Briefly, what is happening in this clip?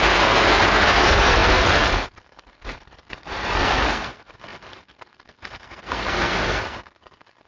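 Steady hiss of rain.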